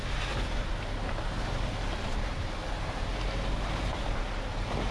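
Mahindra Thar's engine pulling steadily under load as it climbs a rough dirt obstacle in two-wheel drive, a deep rumble with wind buffeting the microphone.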